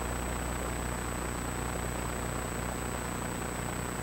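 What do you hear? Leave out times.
Steady low hum with a thin high-pitched whine running along with it, unchanging throughout.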